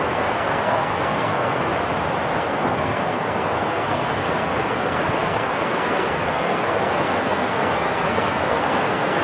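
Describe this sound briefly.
Rapids rushing steadily over rocks at a small waterfall.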